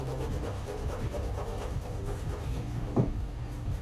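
A pastel stick rubbing and scratching across canvas as marks are drawn, over a steady low room hum, with a short knock about three seconds in.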